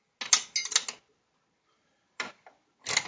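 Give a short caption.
Socket ratchet clicking in short, irregular bursts as it snugs up the brake caliper mount bolts on a snowmobile.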